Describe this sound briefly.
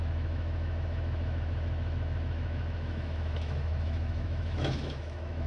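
John Deere 6506 tractor running at a steady speed while the slurry tanker fills through its suction hose, a loud constant drone with a deep hum.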